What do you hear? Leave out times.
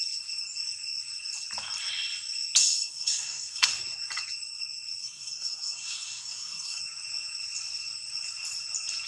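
A steady high-pitched chorus of insects trilling.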